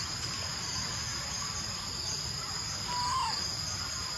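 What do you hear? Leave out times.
Insects shrilling in a steady, unbroken high drone, with a few brief chirps heard now and then.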